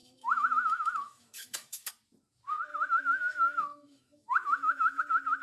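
Three warbling whistles, each about a second long, with the pitch wavering quickly up and down; a few sharp clicks come between the first and second whistle.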